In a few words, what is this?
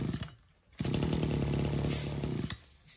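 brush cutter engine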